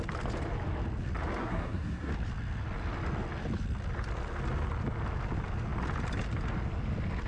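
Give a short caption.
Mountain bike riding down a dirt trail: heavy wind buffeting on the microphone over steady tyre noise, with frequent clicks and rattles from the bike.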